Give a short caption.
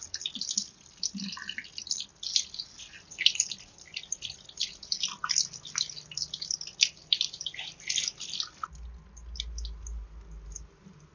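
Fingers rubbing and squeezing through wet hair at a shampoo basin, making a dense run of small wet crackles and clicks.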